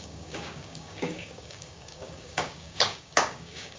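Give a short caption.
Cumin seeds and chopped garlic frying in hot ghee in a clay pot.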